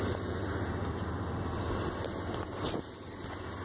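A vehicle engine idling with a steady low hum. Fabric rubs and a few sharp clicks come from a phone shifting in a shirt pocket about two to three seconds in, after which the sound drops a little.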